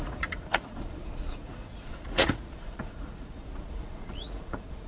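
Keys and charms hanging from a car's rear-view mirror clinking in a few light clicks, the loudest about halfway through, over a faint low hum of the car. A short rising whistle sounds near the end.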